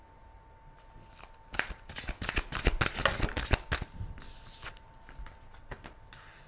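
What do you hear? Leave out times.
A deck of tarot cards being shuffled by hand, in three runs of crisp rapid card clicks.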